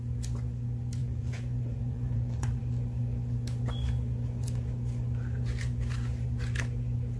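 Paper pages of a notepad being leafed through and handled: faint rustles and light ticks scattered throughout, over a steady low hum.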